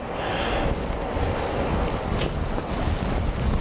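Steady rushing wind noise from an electric fan's airflow on the microphone, building over the first second and then holding.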